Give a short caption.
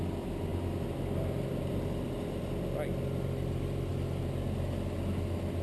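A vehicle engine running steadily, a low even hum that holds through the whole stretch, with a few faint clicks.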